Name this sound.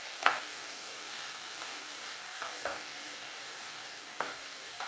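frying food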